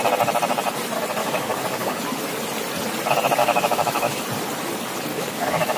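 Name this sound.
frog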